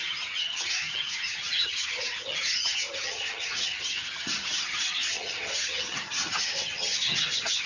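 Many cage birds, canaries and parrots, chirping and chattering at once in a steady, busy chorus.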